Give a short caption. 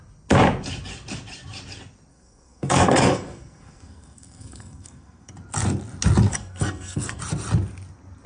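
Knife and beef rib roast knocking against a wooden cutting board while the roast is cut into rib steaks: about a dozen irregular thunks, with rubbing and scraping between them.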